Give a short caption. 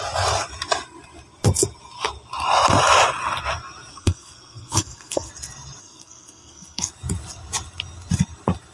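Scattered rustling, scraping and clicking from handling close to the phone's microphone.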